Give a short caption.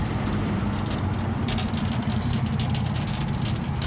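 1982 Chevy C10 pickup's engine running as it drives, heard inside the cab with road noise: a steady low drone.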